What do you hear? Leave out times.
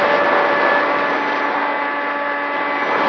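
Electric motor and propeller of a radio-controlled aircraft heard from its onboard camera, a steady buzzing whine with several tones over rushing air.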